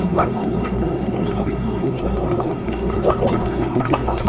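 Cooking oil pouring in a steady stream into a pot, with short rising gurgles as the pot fills. It cuts off suddenly near the end.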